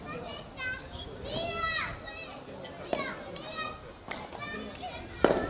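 High-pitched children's voices calling and shouting in the background. A few sharp knocks cut through them, the loudest about five seconds in.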